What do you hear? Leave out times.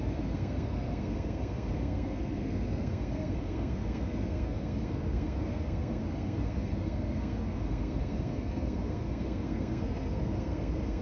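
Airbus A320 cabin noise on approach, heard from a window seat over the wing: a steady, loud rush of jet engine and airflow noise, heavy in the low end, with a faint steady whine above it.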